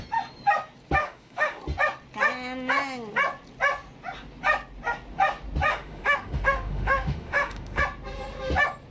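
A dog barking over and over in short yapping barks, about two to three a second, with one drawn-out whining call about two and a half seconds in.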